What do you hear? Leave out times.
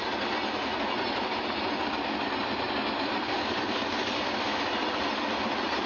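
A freight train of open-top wagons passing close by, its wheels running over the rails with a steady, loud clatter.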